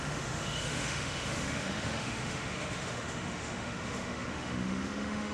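Kobelco SK200 excavator's diesel engine running steadily at close range, with a low hum that comes up louder about five seconds in.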